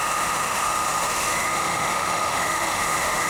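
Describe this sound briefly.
Pet grooming dryer running steadily, a constant whine over rushing air, as it blows on a wet dog's coat.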